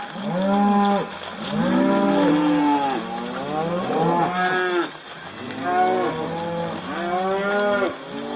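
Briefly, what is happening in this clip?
A herd of beef cattle mooing continuously, many calls overlapping one after another.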